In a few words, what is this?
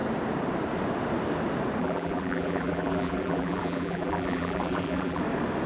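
subway train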